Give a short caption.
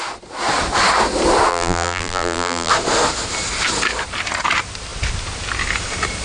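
Hand scrubbing or wiping on a truck's interior trim, rubbed back and forth in several spells of quick, even strokes with short pauses between them.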